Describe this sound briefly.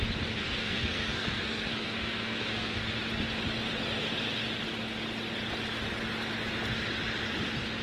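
A huge flock of shorebirds in flight low over the water: a steady rushing noise of massed wings and birds.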